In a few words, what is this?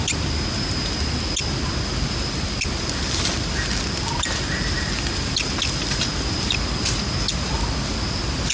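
clicks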